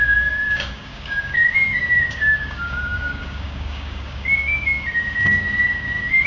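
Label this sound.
whistling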